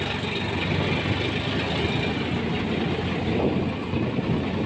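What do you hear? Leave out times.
Farm tractor's diesel engine running steadily under way, heard up close from the seat.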